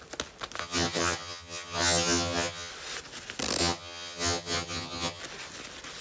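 Zipper on a quilted nylon dog vest being zipped closed in several short rasping pulls, with the padded fabric rustling between them.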